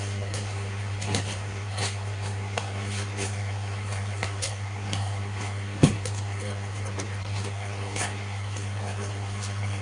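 Close-up eating sounds: a person chewing nasi Padang with small wet mouth clicks and smacks, and the hand working rice on paper wrapping, with a steady low hum underneath. One louder knock about five and a half seconds in.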